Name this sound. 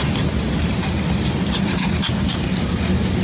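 puppy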